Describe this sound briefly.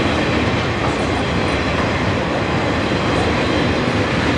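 Cars of a CSX freight train (boxcars, covered hoppers and tank cars) rolling past, their steel wheels running steadily on the rails.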